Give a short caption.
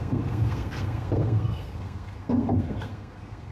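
Steady low machine hum in a hydraulic hose workshop, with a few sharp knocks as a thick rubber hydraulic hose is handled and pushed into the slot of a hose-cutting machine.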